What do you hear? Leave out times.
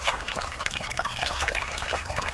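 Small stream cascading over mossy rocks into a pool: a steady splashing, trickling rush of water.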